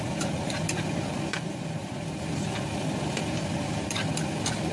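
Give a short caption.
A metal spoon clicking and scraping against a nonstick frying pan as broccoli is stir-fried, with many short sharp clicks over a steady low hum.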